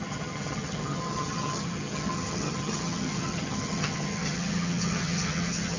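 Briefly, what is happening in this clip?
Kobelco SK200 hydraulic excavator working: its diesel engine and hydraulics give a steady drone with a thin whine.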